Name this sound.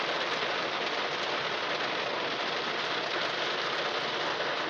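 rain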